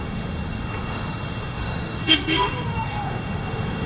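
Steady road traffic noise from a busy street, with a short bit of voice a little past the middle.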